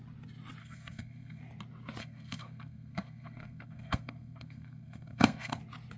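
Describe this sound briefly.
Paperboard craft-kit pieces being handled and pressed together as tabs are poked into slots: light scraping and crinkling with a few sharp clicks.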